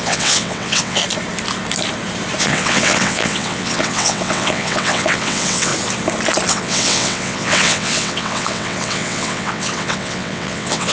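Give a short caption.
Welsh corgi biting and chewing a hand-held strip of rawhide gum: irregular crunches and clicks of teeth working the hard rawhide.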